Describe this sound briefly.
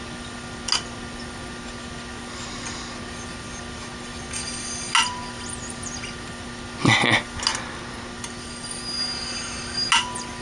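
Sharp metallic clicks and taps from fingers working the exposed actuator arm and platter of an opened Maxtor hard drive.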